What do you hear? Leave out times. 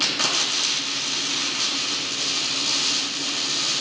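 Arc welding on steel flatbed cross members.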